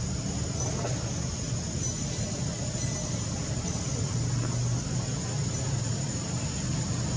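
Steady low rumble of a motor vehicle engine running, with a thin, high, steady whine above it.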